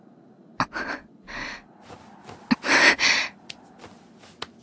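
A person's soft breaths and gasps: a few short breathy sounds, the longest two about three seconds in, with faint clicks between them.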